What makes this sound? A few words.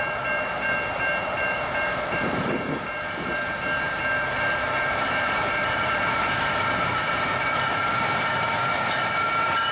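train horn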